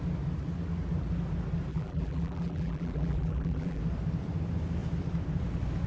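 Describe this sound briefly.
A sightseeing boat's engine running at a steady low hum as it moves through the water, with the wash of water against the hull.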